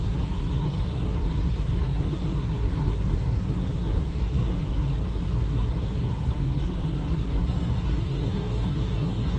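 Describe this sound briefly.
Helicopter in flight: a steady low engine and rotor drone, with a thin high whine that slowly drifts a little lower in pitch.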